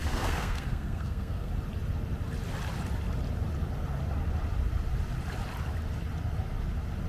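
Wind rumbling on the microphone at the waterside, with waves washing in three times, about two to three seconds apart.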